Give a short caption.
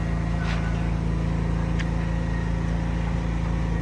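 An engine running steadily, a constant low hum that does not change, with a few faint clicks.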